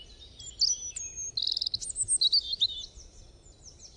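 Birdsong: quick high chirps, sweeping whistled notes and a rapid trill. It is loudest in the middle and fades away near the end.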